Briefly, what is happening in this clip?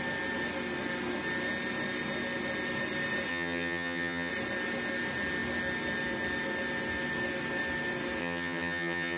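Electric stand mixer running steadily at high speed, its motor giving an even whine with several steady tones as it beats whole eggs and sugar into a pale, frothy batter.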